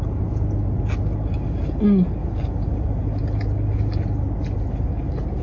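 A car's air conditioning blowing steadily, with a few faint clicks and chewing sounds from eating.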